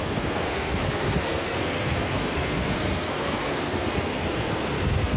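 Ocean surf washing over a rocky shore, a steady rushing noise, with wind buffeting the microphone in low gusts that grow stronger near the end.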